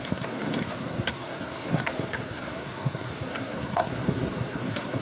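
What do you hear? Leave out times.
Scattered metallic clicks and clinks of hand tools at work on a car's starter.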